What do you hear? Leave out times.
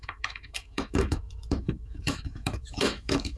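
Scattered small clicks, taps and scrapes of a plastic pry pick and hand tools working a tablet's main board loose from its plastic latch and frame.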